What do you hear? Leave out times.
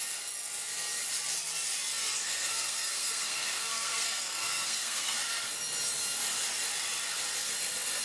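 Table saw ripping rough-sawn birch boards lengthwise.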